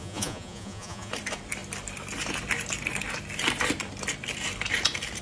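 Shell of a fertilized chicken egg cracking and being picked off with fingertips: small irregular crackles and clicks.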